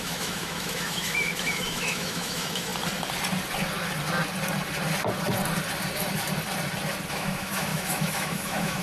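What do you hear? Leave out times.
Soft, wet handling sounds of a thick sauce being spooned from a wooden bowl, poured, and rubbed by hand over a raw salmon fillet on a wooden board.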